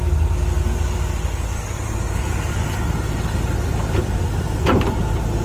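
350 V8 with dual exhaust idling steadily, a low even rumble. A sharp click comes right at the start and a short louder noise about four and a half seconds in.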